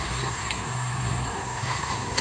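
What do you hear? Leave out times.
Steady outdoor river-water ambience with a low hum underneath while someone stands in shallow water readying a cast net.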